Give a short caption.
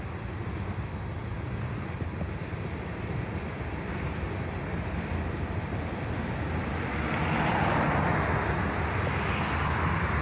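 Manifest freight train's cars rolling past, a steady rumble with no horn.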